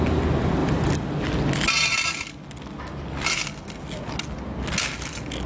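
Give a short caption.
Dry cat food kibble shaken out of a plastic bottle into a small tin can, rattling in three short bursts, the first one the loudest.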